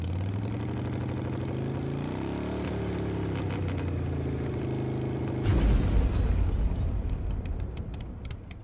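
TVS Dazz 110 scooter's single-cylinder four-stroke engine running at idle, its revs rising briefly about two and a half seconds in. About five and a half seconds in, a sudden louder low rush of noise takes over and then fades away.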